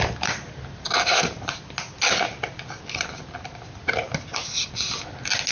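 Thin clear plastic card-pack wrapping crinkling and rustling in the hands, in short irregular crackles, loudest about one and a half seconds in and again near the end.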